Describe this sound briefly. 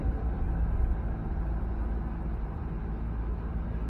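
Toyota Prius driving on city streets, heard from inside the cabin: a steady low rumble of road and car noise.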